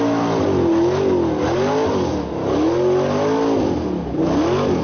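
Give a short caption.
Chevrolet mud truck's LS V8 running flat out through a mud hole, its pitch sweeping up and down again and again as the spinning tyres bite and slip in the mud.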